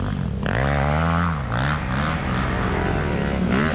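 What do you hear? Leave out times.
Dirt bike engines: a steady low engine note close by, with other dirt bikes revving and accelerating past, their pitch rising and falling again and again.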